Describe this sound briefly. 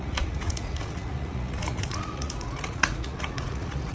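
Small scissors snipping into a plastic mailer, the plastic crinkling as it is cut and held: scattered short snips and crackles.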